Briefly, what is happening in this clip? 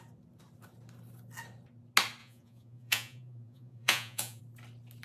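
Fidget toys being handled and set down on a foam board: many sharp clicks and taps at irregular intervals, over a low steady hum.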